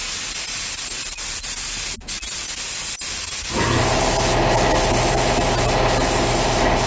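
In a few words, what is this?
spray gun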